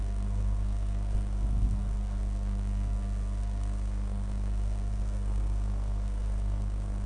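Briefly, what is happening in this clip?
Steady electrical mains hum on the recording, a low buzz with a stack of overtones, broken by four short low thumps.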